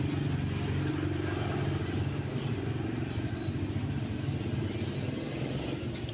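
An engine running steadily and loud, with a low even hum, close to the microphone.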